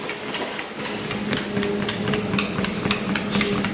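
Motorised dog treadmill running with a dog walking on it: a steady, faint motor hum with light, irregular ticking of the dog's steps on the moving belt.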